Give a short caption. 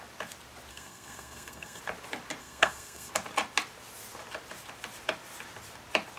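Hand screwdriver turning screws into the plastic cover of an Echo CS-330T chainsaw.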